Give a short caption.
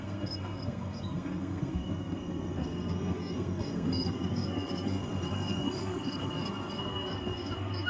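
Model railway train running along the track: a steady high motor whine with regular light ticking of the wheels over the rail.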